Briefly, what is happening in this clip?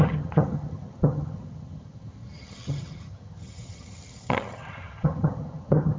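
Distant fireworks display, its shells bursting about 5 km away: about eight sharp bangs, each with a short rumbling tail.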